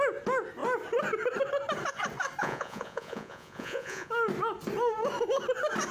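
People laughing in a run of short, high, rising-and-falling laugh bursts.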